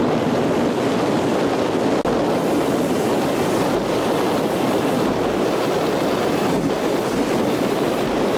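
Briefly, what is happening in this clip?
Strong wind blowing on an outdoor microphone: a loud, steady rushing with no distinct events.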